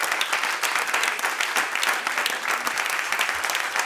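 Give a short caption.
Audience applauding: many hands clapping together in a dense, steady round of applause.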